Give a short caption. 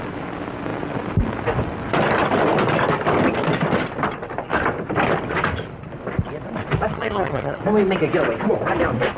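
Old optical film soundtrack hiss with a few isolated sharp cracks.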